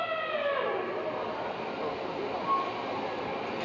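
Le Grand Éléphant's trumpet call, a long, horn-like blast that slides down in pitch and dies away about a second in. It is followed by the steady noisy clatter and hiss of the walking machine.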